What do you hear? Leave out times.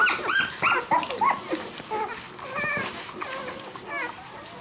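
Ten-day-old puppies squeaking and whimpering while they nurse.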